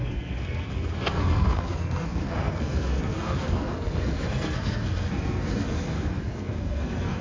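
Freight train rolling past at low speed: a steady low rumble of wheels on rail, with a single sharp click about a second in.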